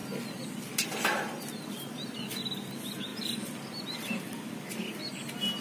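Small birds chirping in the background: a run of short, high chirps from about one and a half seconds in, over a steady low background noise. A couple of short rustling clicks come about half a second in.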